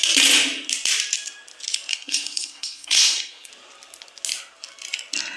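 Small clear plastic bag being handled and crinkled while it is opened, with a few sharp clicks and cracks; the loudest crack comes about two and a half seconds in.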